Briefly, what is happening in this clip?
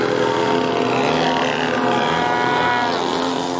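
Engine and propeller of an RC aerobatic airplane in flight, running continuously with the pitch sliding up and down repeatedly as the throttle changes and the plane passes.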